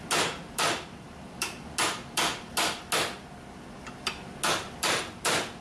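Hammer striking a steel pin punch to drive a door hinge roller pin out of a hinge clamped in a bench vise: a dozen or so sharp metal-on-metal blows, two or three a second, each ringing briefly, with a short pause a little past the middle.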